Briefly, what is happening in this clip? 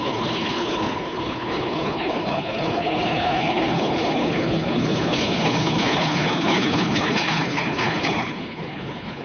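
R142A subway train pulling out of the station. Its motor whine rises in pitch as it accelerates.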